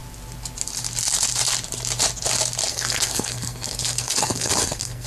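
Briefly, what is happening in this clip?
Foil wrapper of a hockey card pack crinkling and tearing as the pack is pulled from the box and ripped open.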